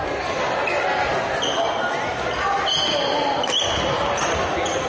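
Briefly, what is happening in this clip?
Badminton play in a large echoing gym: sneakers squeak on the hardwood floor several times, and rackets pop against shuttlecocks across the courts.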